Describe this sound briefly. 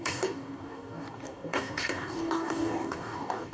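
Metal ladle stirring thick milky kheer in a non-stick kadhai, clinking and scraping against the pan in a handful of sharp clicks, over a faint steady hum.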